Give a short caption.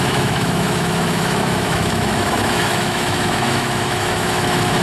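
Tractor-driven forestry mulcher milling standing poplars and brush into the soil: the tractor engine running under steady load and the toothed rotor grinding wood and earth, a loud continuous grinding with a steady whine over it.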